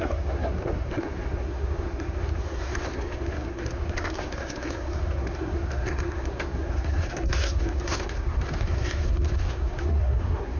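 Packaging being handled by hand: a cardboard box insert slid and shifted, then a thin plastic bag crinkling and rustling in irregular crackles as it is opened and a cable is pulled from it, the crinkling densest toward the end. A faint steady hum runs underneath.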